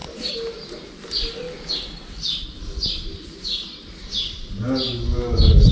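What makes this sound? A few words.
bird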